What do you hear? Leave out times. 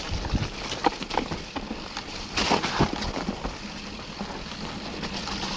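Mountain bike riding down a muddy, leaf-strewn trail: tyres rolling through mud and wet leaves, with frequent knocks and rattles from the bike over bumps, and louder stretches on rougher ground.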